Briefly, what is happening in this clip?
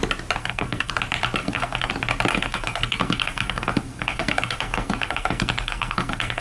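Continuous fast typing on a GK61 60% mechanical keyboard fitted with lubed Gateron Optical Red linear switches, o-ring mounted and dampened with polyfill: dense keystroke clacks with a few short pauses. Its stock stabilizers give some rattle on the long keys.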